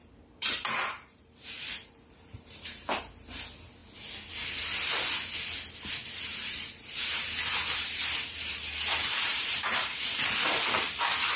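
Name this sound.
plastic bag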